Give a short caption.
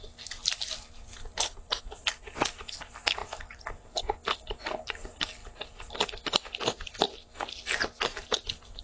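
Close-miked eating of a soft layered cake sandwich with a dark filling: bites, chewing and wet mouth sounds with many small crunchy clicks.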